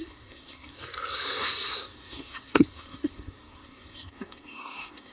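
Hand mixing cooked rice in an aluminium pot, with a couple of sharp clicks of fingers against the metal about two and a half seconds in. About half a second in there is a drawn-out pitched sound lasting about a second.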